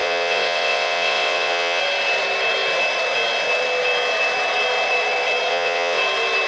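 Lionel O-gauge Pennsylvania Railroad S2 steam turbine locomotive's sound system giving a steady rushing hiss with a high whine, the turbine sound at a standstill. Lower hums come and go under it.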